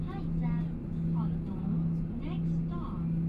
from Ruiyuan Station to Luye Station, the sound of message broadcasting, Train noise, Binaural recordings, Zoom H4n+ Soundman OKM II
Luye Township, Taitung County, Taiwan, 15 January